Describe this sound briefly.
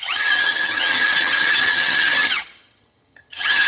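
Cordless drill driving a 32 mm hole saw through the water-wetted bottom of an earthenware jar, a steady grinding whine as the bit cuts the fired clay.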